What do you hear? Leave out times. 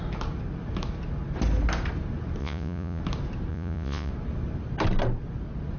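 Footsteps and a door in a room.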